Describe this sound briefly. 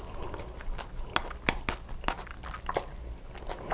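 Close-miked chewing of spicy cold noodles with young-radish kimchi: a dense run of small wet clicks and crunches.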